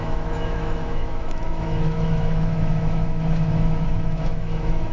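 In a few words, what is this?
sprayer engine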